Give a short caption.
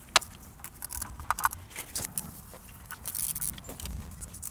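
Metal clinking and irregular sharp clicks of bolts and a ratchet with an extension as an oil pan's bolts are run in and tightened.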